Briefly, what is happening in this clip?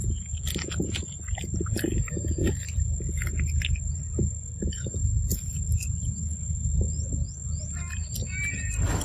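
A macaque chewing and biting into a cob of corn close to the microphone: a continual run of short wet clicks and crunches over a steady low rumble.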